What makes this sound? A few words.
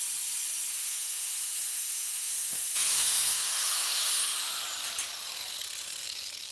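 angle grinder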